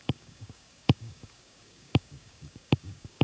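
Stylus tapping and dragging on an iPad's glass screen while a word is handwritten: about six sharp, irregular clicks as the tip touches down, with soft low knocks between them.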